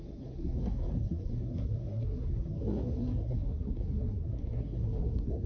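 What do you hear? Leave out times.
Wind buffeting the microphone and water slapping against a bass boat's hull, with a steady low hum underneath.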